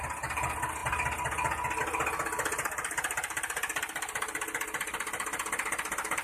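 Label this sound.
tractor engine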